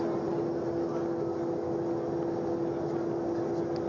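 Cabin noise of a Boeing 737-300 taxiing, its CFM56 jet engines running at idle: a loud, steady two-note hum over an even rushing of engine and cabin air.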